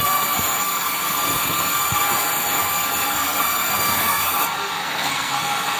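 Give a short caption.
Sawmill band saw running and ripping a red meranti beam: a steady machine noise with thin high ringing tones.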